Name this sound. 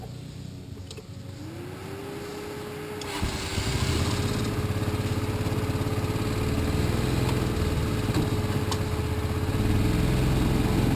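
buggy engine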